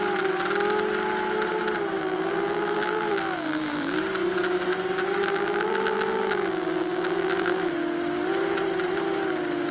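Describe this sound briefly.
Small FPV drone's electric motors and propellers whining, heard through its onboard camera.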